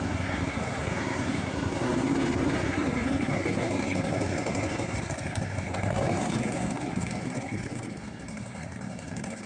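ATV engine running at idle and revving up twice as the quad pulls away down a rough dirt slope, then growing fainter as it moves off.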